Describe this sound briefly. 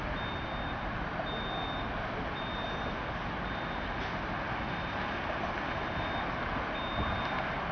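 Steady rumble of bus engines and traffic.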